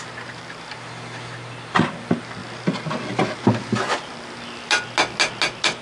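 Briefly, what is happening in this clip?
Wooden molding flask knocked against the wooden slats of a sand bin to shake out the greensand mold.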